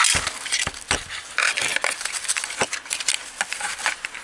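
A string of short, sharp clicks and knocks, loudest right at the start and thinning out toward the end: a flashlight and the camera being handled against a pressure washer's metal pump head.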